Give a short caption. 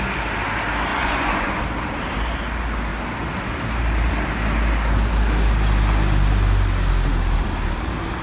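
City street traffic noise: vehicles passing on the road.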